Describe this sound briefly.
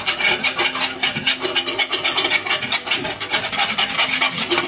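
Wire balloon whisk beating flour into a liquid batter in a wooden bowl.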